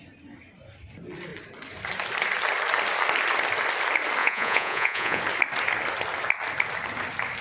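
Applause from a hall audience, many hands clapping. It starts about one and a half seconds in, swells quickly, and begins to die away near the end.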